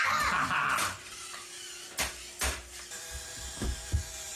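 Little Tikes Tire Twister remote-control toy car's small electric motor whirring with a steady gear whine. Several sharp plastic knocks come as the car and its tire tumble and bump on the carpet.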